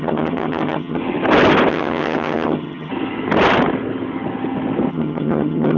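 Boat's Mercury outboard motor running at speed, with wind and rushing water over a steady engine hum. Loud whooshes of spray about a second in, lasting about a second, and again briefly near three seconds in.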